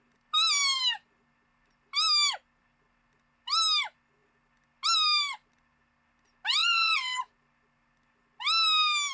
Sound effects > Animals
ANMLCat-Blue Snowball Microphone, CU Kitten, Meow Nicholas Judy TDC
A kitten meowing.